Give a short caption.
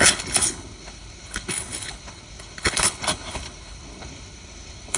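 Pages and plastic pocket sleeves of a ring-binder planner being turned and handled: faint rustling.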